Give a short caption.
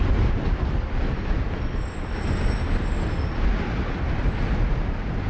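Steady city street noise: a continuous low rumble with no distinct events standing out.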